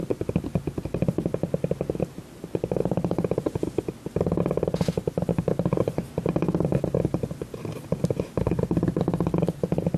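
Spiky rubber massage ball rolled by hand across a wooden board: a fast, dense patter of its spikes tapping the wood. It swells and fades several times as the ball is pushed back and forth.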